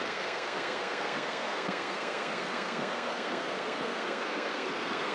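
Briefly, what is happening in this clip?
Steady rush of water pouring over a concrete spillway weir and running down its stepped channel.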